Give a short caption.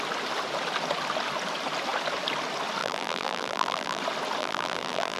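A small rocky stream running over stones and low rock steps: a steady, even rush of water.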